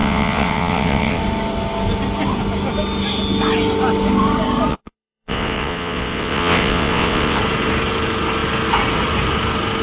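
Steady drone of farm machinery running, with a fixed humming tone. About halfway through it cuts out for half a second, and a similar steady machine hum then carries on.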